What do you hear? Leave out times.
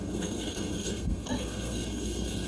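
Wire whisk stirring seasoned flour in a ceramic baking dish: a faint, soft rustle with a few light clinks of metal against the dish.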